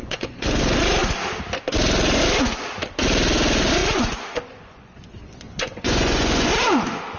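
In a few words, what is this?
impact wrench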